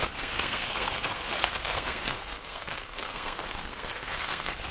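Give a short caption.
Plastic packaging, a bag and bubble wrap, crinkling and rustling as it is unwrapped by hand, with many small crackles throughout.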